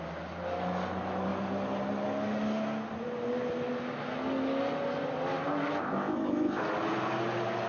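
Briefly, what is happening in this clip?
Several Porsche sports car engines running hard on a racetrack, overlapping as cars follow one another, each note climbing steadily in pitch under acceleration and dropping sharply at upshifts.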